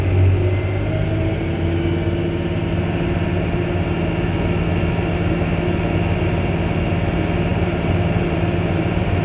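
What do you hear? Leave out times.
Farm tractor engine running steadily under way, heard from the cab.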